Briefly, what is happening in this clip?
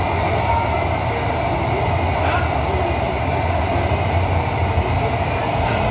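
Thomson–East Coast Line metro train running through a tunnel, heard from inside the front car: a steady rumble of wheels on rail under a constant whine.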